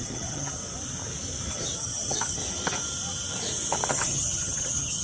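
A steady, high-pitched insect chorus that grows louder toward the end, with a few faint ticks.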